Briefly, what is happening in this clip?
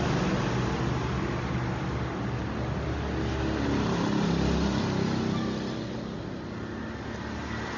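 A motor vehicle passing.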